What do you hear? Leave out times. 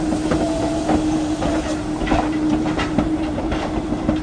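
Steam-hauled passenger train (Chichibu Railway's C58 steam locomotive and coaches) arriving slowly at a station, growing louder as it nears, with wheels clicking over the rail joints and a steady low hum.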